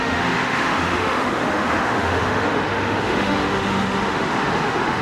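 Steady city traffic noise: a continuous wash of road traffic with a low engine hum, starting just after a brief moment of silence at the very start.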